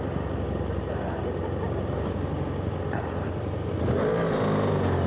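BMW F800GS parallel-twin motorcycle engine running at low city speed. It gets louder about three and a half seconds in, its pitch rising and falling as it revs.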